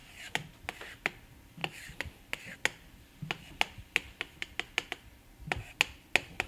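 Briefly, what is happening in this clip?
Chalk on a blackboard.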